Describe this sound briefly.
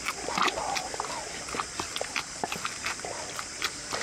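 Wooden pestle pounding and mashing wet, chunky food in a wooden mortar.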